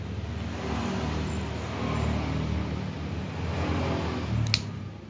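A small gas torch lighter hisses while heating a battery's plastic shrink wrap, over a steady low engine-like hum. A sharp click comes about four and a half seconds in, and two lighter clicks follow about a second later.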